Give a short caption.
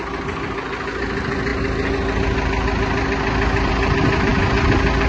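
Backhoe loader's engine running steadily with a constant hum, growing gradually louder as the machine swings and lowers a Dana 60 front axle on a chain into a pickup bed.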